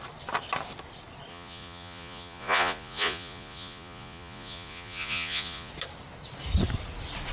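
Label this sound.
oil filler cap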